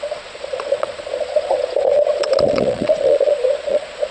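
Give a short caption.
Muffled underwater sound of a swimming pool picked up by a submerged camera: water sloshing and bubbling against the camera with a wobbling, gurgling tone and scattered clicks as swimmers move around it.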